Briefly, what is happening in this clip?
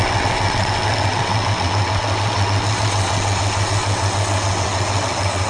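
Diesel engine of a fire apparatus running steadily, a deep even drone with a fine regular throb.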